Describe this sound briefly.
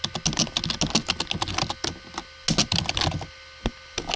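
Typing on a computer keyboard.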